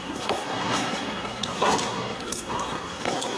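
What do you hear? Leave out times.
Tennis rally on an indoor hard court.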